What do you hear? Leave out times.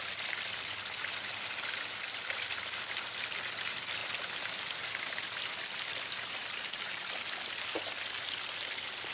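Water trickling and splashing down a small homemade stream over black plastic pond liner and stones into a pond.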